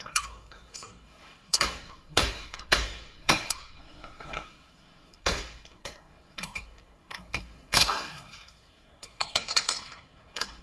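Metal clinks and clanks of a wrench and steel bolts as the bolts are taken off a cast iron pump housing, with a louder stretch of scraping clatter between about one and four seconds in.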